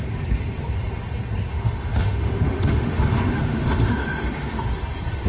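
Passenger train coaches rolling past close by: steel wheels on the rails give a steady low rumble, with a string of irregular clacks and knocks over the rail joints.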